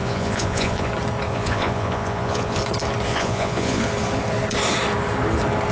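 Scattered light clicks and a brief rustle about four and a half seconds in: handling noise on a camcorder.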